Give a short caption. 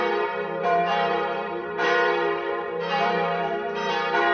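Three 1948 Petit & Fritsen church bells, tuned F, A-flat and B-flat and hung on straight axles, swinging and ringing together in full peal, heard close up in the bell chamber.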